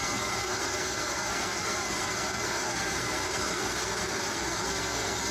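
Steady background hum and hiss of a running fan, even throughout.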